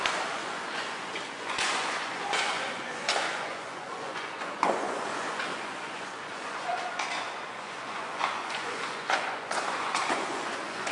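Ice-hockey skates scraping and carving on the ice, with sharp clacks of sticks and pucks, echoing around a large indoor rink. The loudest clack comes about five seconds in, and a run of smaller ones follows near the end.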